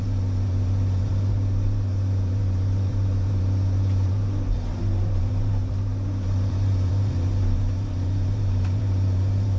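John Deere 690C excavator's diesel engine running steadily at working speed while the boom and bucket work a tree stump, heard from inside the cab.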